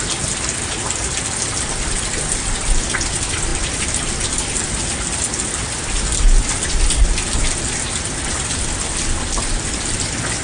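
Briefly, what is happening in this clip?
Heavy rain falling steadily, a dense hiss of drops pattering on a surface.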